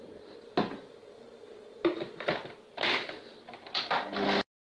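Sharp plastic clicks and knocks as the blender's lid cap is put back and the jug and base are handled, the loudest about three seconds in. Near the end a short low hum sets in and stops abruptly.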